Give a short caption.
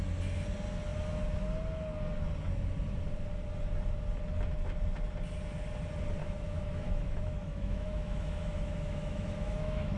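Volvo EWR150E wheeled excavator's diesel engine and hydraulics working through a digging-and-loading cycle: a steady whine over a low rumble.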